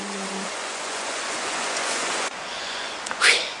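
Steady hiss of a rocky river's rapids running beside the trail. The hiss drops abruptly about two and a half seconds in, and a brief burst of noise comes near the end.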